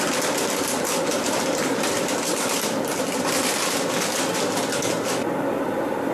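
Silicone-coated baking paper crinkling and crackling in fast irregular rustles as it is peeled away from a set sheet of tempered chocolate. It stops about five and a half seconds in.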